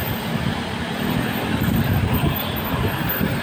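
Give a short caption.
Road traffic passing by: a steady low rumble of car engines and tyres that swells and fades as vehicles go by.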